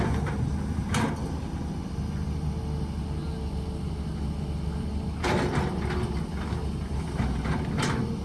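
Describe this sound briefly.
Excavator's diesel engine running steadily under work, with several sharp clanks and knocks of the bucket and machine.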